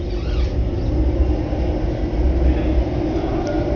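Singapore MRT train running through a tunnel, heard from inside the car: a steady low rumble with a hum above it.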